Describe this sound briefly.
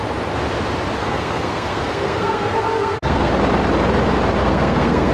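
Steady rushing of river rapids.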